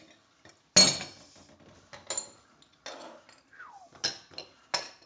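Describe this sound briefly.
Kitchenware clattering on a stainless-steel gas hob.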